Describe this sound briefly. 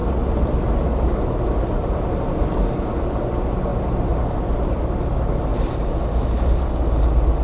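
A car driving, with a steady low rumble of engine and road noise.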